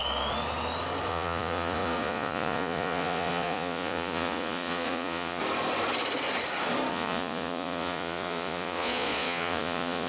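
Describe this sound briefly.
Supercharged BMW E38 740iL's V8 accelerating hard through the gears of its six-speed manual. The engine note climbs.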